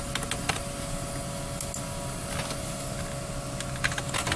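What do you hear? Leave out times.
Typing on a computer keyboard: irregular keystroke clicks, single and in short clusters, over a steady low hum.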